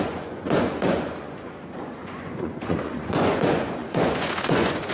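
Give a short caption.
Fireworks going off in quick succession.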